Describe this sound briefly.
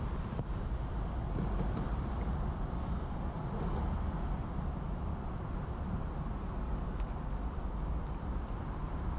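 Steady low rumble of city traffic noise.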